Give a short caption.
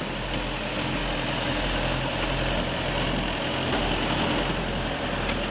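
A narrow-gauge field-railway diesel locomotive running past with a steady low engine note.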